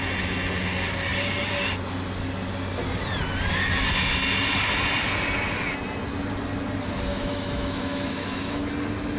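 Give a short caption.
Electric motors of a Huina RC excavator whining as it swings and works its boom and bucket, the pitch rising and falling with each move over a steady low hum.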